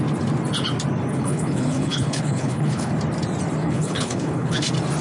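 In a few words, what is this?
furniture assembly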